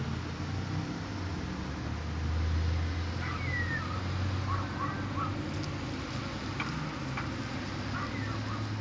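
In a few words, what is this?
car engine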